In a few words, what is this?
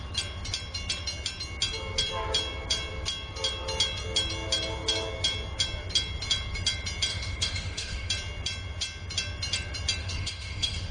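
train horn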